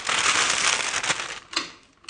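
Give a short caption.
Cellophane gift bag crinkling as it is gathered, folded and pressed tight under the hamper.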